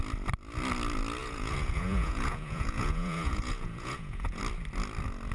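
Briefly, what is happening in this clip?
Dirt bike engine running hard on a trail ride, its pitch rising and falling with the throttle and gear changes.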